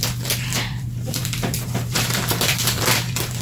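A clear plastic zip bag crinkling as it is handled and rummaged through: a run of irregular crackles.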